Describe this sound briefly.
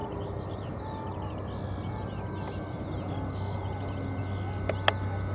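Many small birds chirping and singing in short overlapping rising and falling calls over a steady low hum.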